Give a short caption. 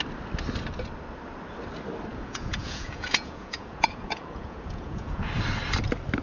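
Steady low wind rumble on the microphone.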